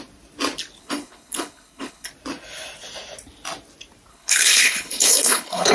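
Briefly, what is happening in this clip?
Close-up eating sounds.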